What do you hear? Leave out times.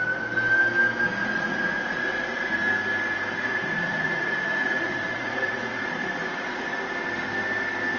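Electric stand mixer's motor whining as its whisk beats cookie batter.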